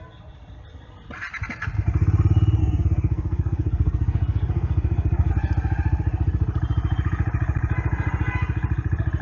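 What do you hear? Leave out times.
Bajaj Dominar 250's single-cylinder engine started on the electric starter.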